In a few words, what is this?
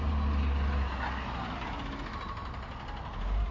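motor grader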